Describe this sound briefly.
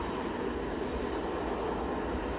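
BNSF double-stack intermodal train's cars rolling away at speed: a steady rumble of steel wheels on the rails.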